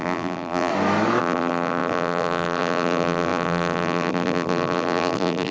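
Stock car engine revving up over about two seconds, then held at high revs, easing off near the end.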